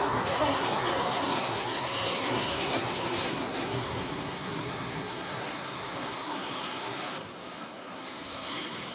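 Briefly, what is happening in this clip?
Forging-shop noise.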